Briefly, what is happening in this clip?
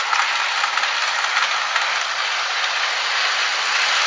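Model train running on garden railway track.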